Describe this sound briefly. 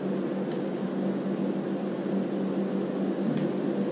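A homemade 12 V soldering smoke extractor's fan running with a steady whir and hum.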